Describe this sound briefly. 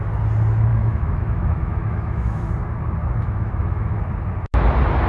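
Outdoor background noise: a steady low rumble with a hiss over it, no distinct events.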